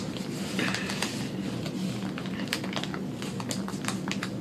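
Sheet of paper being folded by hand into an origami boat: faint rustling and crinkling in irregular short crackles.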